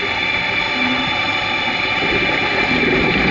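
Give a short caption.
Scuba regulator breathing underwater.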